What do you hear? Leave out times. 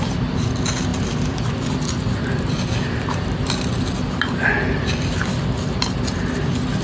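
Wood carving knife slicing shavings from a small wooden bird blank: short, irregular scraping cuts and clicks over a steady low hum.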